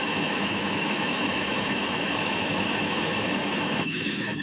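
Oxygen brazing torch flame hissing steadily as it heats a copper refrigerant pipe joint to unbraze it from the dispenser's compressor. About four seconds in, the flame sound drops away.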